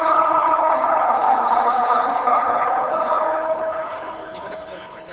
Walled City, Lahore, Pakistan - Badshahi Mosque Call for Prayer
Sony PCM D-100, internal mics, part of the call for prayer, inside the courtyard of the huge mosque